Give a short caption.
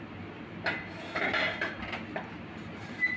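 Rolling pin knocking and clattering on a stainless-steel worktop while pizza dough is rolled out.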